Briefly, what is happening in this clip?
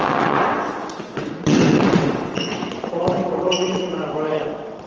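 A futsal ball being shot, bouncing and caught on a hard gym floor: five sharp bangs that echo through the large hall.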